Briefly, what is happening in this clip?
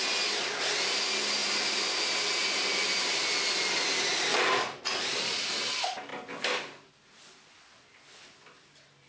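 Power drill boring through aluminium checker plate into steel angle iron.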